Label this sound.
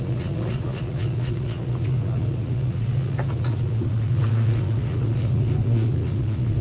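spice dish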